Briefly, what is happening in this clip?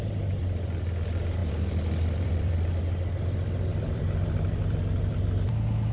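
2011 Peterbilt semi truck's diesel engine heard from inside the cab, pulling away. Its note changes in steps several times as it works through the gears.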